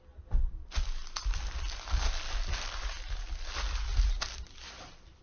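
Foil trading-card pack wrappers being gathered up and crumpled off the table: a long stretch of crinkling with sharp crackles and dull bumps, dying away near the end.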